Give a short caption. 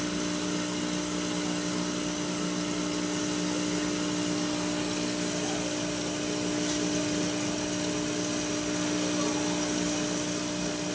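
Aquarium equipment humming steadily at an unchanging pitch, an electrical hum with two clear tones.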